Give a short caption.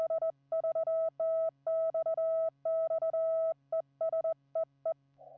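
Morse code (CW) tones at a single pitch from a shortwave transceiver.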